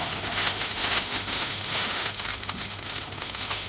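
Thin clear plastic bag crinkling and rustling as hands unwrap a chrome faucet fitting: a run of irregular crackles that thins out toward the end.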